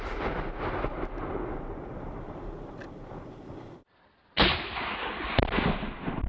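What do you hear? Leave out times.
A .30-06 rifle shot setting off a 4 lb Tannerite target.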